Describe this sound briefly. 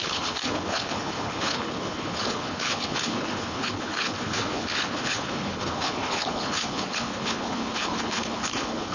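Kitchen knife shaving the skin off a raw potato.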